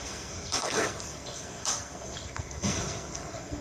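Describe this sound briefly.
Metal spoon clinking against the side of a metal soup pot while stirring, about six sharp clinks at irregular intervals.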